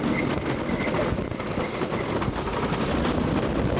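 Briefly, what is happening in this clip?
Wooden roller coaster train rumbling and clattering over its wooden track as it runs through a series of hills.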